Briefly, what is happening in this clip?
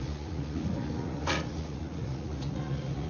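Hot oil sizzling steadily as bread slices deep-fry, with a few light clicks and taps of crisp fried bread pieces being handled on a plate.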